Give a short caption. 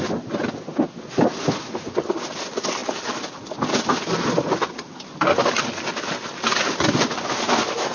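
Unboxing a plastic mandoline slicer: bubble wrap and packaging crinkling and rustling, with irregular light clicks and taps as the plastic parts are handled and set down.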